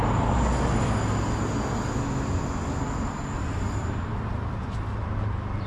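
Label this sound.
street traffic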